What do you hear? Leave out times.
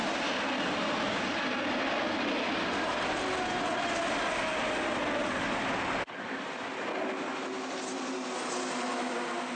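Airbus A380's four Rolls-Royce Trent 900 engines at take-off thrust: a loud jet roar with whining tones that slide down in pitch as the aircraft climbs past.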